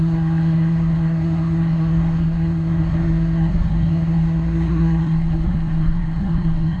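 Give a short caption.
Ginetta G20 GTR rally car engine heard from inside the cabin, running steadily at low, nearly constant revs as the car rolls slowly, with a steady drone throughout.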